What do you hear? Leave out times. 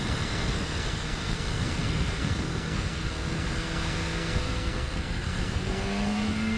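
2024 BMW S1000RR's inline-four engine running hard on track, with wind rushing past the microphone.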